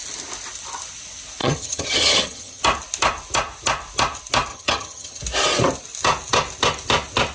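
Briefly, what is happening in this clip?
Butter sizzling in a cast-iron skillet and stirred with a metal spatula.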